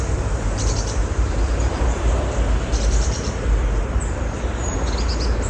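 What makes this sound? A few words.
bird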